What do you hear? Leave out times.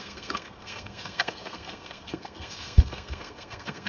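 Scattered clicks, knocks and rubbing as gloved hands work the rubber coolant hose onto the thermostat housing outlet, with one dull low thump.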